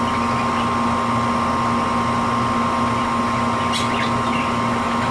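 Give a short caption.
Pet canary bathing in a steel water dish: a few short splashes and scattered brief high chirps, over a steady hum with a whine in it.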